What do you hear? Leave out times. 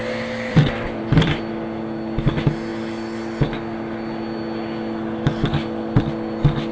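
Vacuum cleaner running steadily with a humming motor, its wand sucking up plastic bottle caps.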